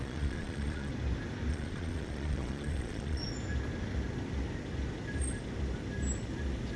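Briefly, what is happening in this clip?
Diesel locomotive pulling a freight train away from the station, heard from afar as a steady low rhythmic throb, with wind buffeting the microphone.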